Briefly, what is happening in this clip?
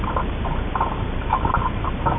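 Underwater ambience picked up by an underwater camera's microphone in freshwater: a faint steady hiss with irregular soft clicks and crackles.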